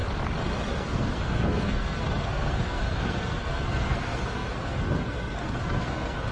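Steady rumble of motor vehicles and road traffic, with a faint steady high whine running through it.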